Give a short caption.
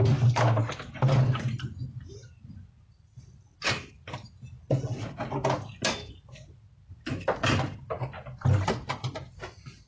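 Irregular knocks, clunks and scrapes as a plastic barrel is shifted about and an outboard motor's leg and propeller are tilted down into it.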